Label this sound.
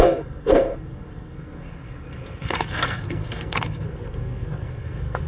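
bicycle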